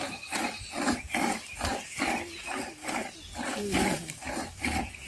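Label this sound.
hand milking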